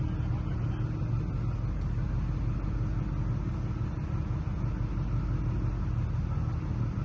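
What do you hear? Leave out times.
Boat engines running steadily at low speed, a continuous low rumble.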